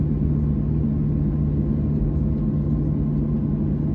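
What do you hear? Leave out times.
Steady low rumble inside the cabin of a Boeing 737-700 during pushback.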